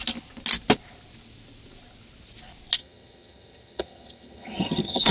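Scattered sharp clicks and light metallic clinks of hand tools and small metal plane parts being handled on a workbench, with a short clatter near the end. The loudest click comes about half a second in.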